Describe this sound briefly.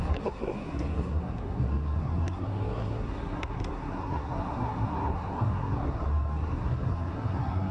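Motor vehicle riding along a city road: the engine's low hum rises and falls in pitch as it speeds up and slows, over steady road and wind noise.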